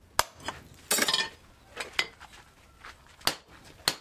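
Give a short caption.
Hand hammer beating red-hot car-axle steel into an axe head on a steel anvil.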